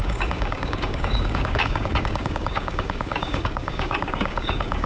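Rail bike rolling along railway track: a steady low rumble from the wheels on the rails, with a rapid, even ticking of about ten ticks a second.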